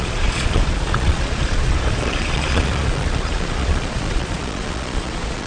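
A fishing kayak out on the water: faint water splashes and a few light knocks over a low, uneven rumble.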